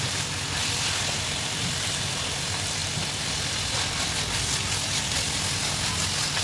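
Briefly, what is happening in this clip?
Mutton kheema (minced meat) with green chillies sizzling steadily in a nonstick frying pan as it is stirred with a spatula, with a few light clicks.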